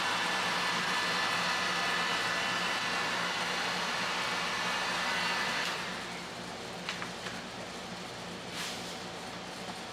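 A steady whirring motor-driven blower running, which cuts off about six seconds in, followed by a few light clicks and taps.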